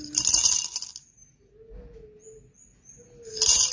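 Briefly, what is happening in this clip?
Dark-roast coffee beans poured from a glass jar into a plastic cup on a kitchen scale, rattling against the cup in two short pours.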